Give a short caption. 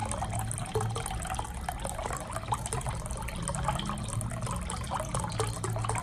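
Milk pouring in a steady stream from a carton spout into a glass measuring jug, splashing continuously onto sugar and agar powder as the jug fills.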